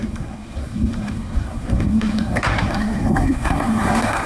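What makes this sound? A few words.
skateboard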